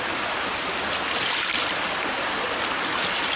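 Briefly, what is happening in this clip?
Shallow creek running steadily.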